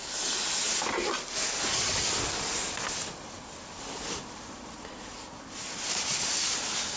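Rustling and scraping handling noise in two spells, with a couple of sharp clicks in the first, as hands move against the plastic dash trim and the handheld camera.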